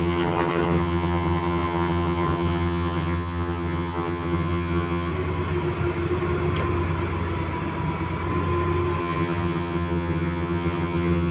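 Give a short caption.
Komatsu hydraulic excavator's diesel engine running steadily as the machine digs and swings, with a steady whine over the low hum.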